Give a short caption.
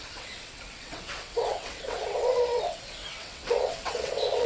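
Pet dove cooing over and over.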